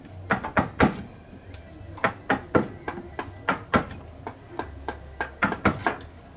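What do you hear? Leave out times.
Wood-carving chisel struck with a mallet, cutting into solid wood.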